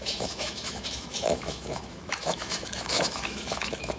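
A pug sniffing at close range, heard as a few short, faint bursts.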